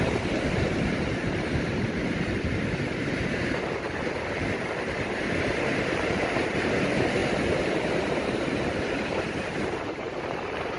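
Storm surf whipped up by a tropical cyclone, breaking and washing up a rocky shore: a continuous rushing of churning water that swells and eases, fading a little near the end.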